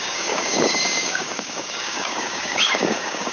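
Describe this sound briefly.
Table saw running steadily as a strip of wood is fed past the blade.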